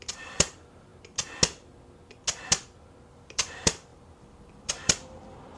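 Air chuck pressed onto the fill valve of an Air Lift airbag in short bursts, about one a second: each a click, a brief hiss of compressed air going in, and a click as it comes off, as the bag is filled toward 50 PSI.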